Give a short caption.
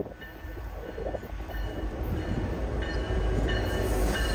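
BNSF freight train passing at speed behind its diesel locomotive.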